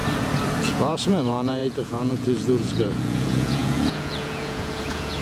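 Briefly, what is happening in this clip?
Street traffic.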